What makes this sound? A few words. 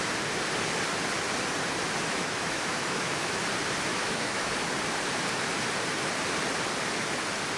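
stream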